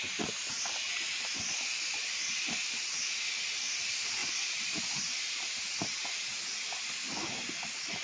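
A steady high hiss of forest insects, with faint scattered rustles and soft knocks of footsteps in dry leaf litter.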